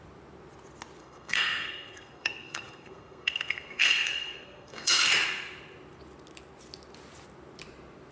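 Sharp clacks of hard plastic slime containers knocking against a glass bowl: three louder knocks with a short ringing tail, among several lighter clicks.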